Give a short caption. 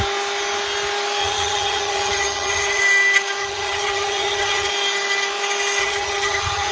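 King Craft handheld rotary tool spinning a wire brush against a steel chassis, scrubbing rust off the edges of punched holes: a steady motor whine over the scratchy rasp of the wire bristles on metal.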